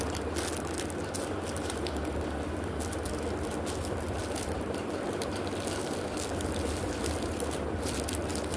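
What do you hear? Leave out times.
Plastic wrapping and paper decorations being handled, with scattered short crinkles and crackles over a steady low hum.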